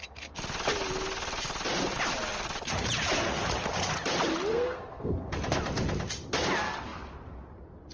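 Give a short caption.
Film gunfire.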